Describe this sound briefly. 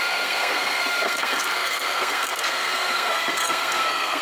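Car engine and road noise inside the cabin, played back sped up so that it sounds like a high, steady whine like a drill.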